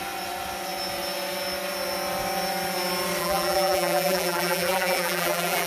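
Quadcopter drone's propellers whining with a steady cluster of tones, growing louder as it flies in close. The pitch wavers near the end as it slows and adjusts.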